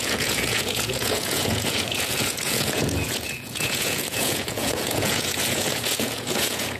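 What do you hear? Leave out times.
Plastic courier mailer bag crinkling and crackling as it is crumpled and pulled open by hand, with many short irregular crackles throughout.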